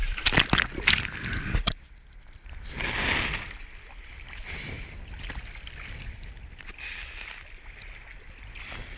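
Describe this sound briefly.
Choppy sea water sloshing and splashing right against a waterproof action camera held at the surface, with waves rushing past in irregular surges.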